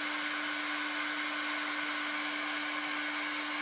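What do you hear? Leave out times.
TexAC TA-01-049 heat gun switched on.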